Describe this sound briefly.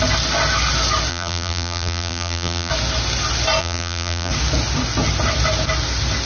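Minced garlic and chopped scallions sizzling in hot oil in a nonstick frying pan as they are stirred with chopsticks, frying until fragrant.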